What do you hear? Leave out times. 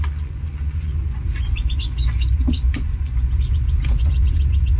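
Young chicks peeping in short high runs.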